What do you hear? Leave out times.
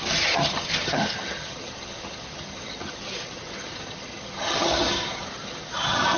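Pencil drawing lines on cardboard against a plastic set square: a handful of short, scratchy strokes with a few light knocks as the square is shifted.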